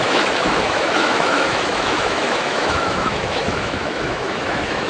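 Small river's water flowing past, a steady rushing noise.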